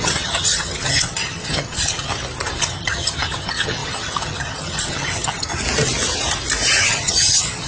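Golden snub-nosed monkeys tearing and handling crisp lettuce and leafy greens: scattered short crackles and rustles of leaves over a low background.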